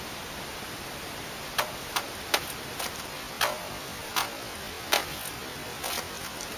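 Katana cutting through a standing green bamboo pole, heard as a run of about eight short, sharp cracks and knocks over four seconds as the blade goes through and cut pieces fall.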